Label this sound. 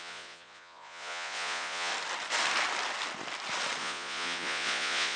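rustling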